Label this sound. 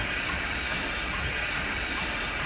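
steam train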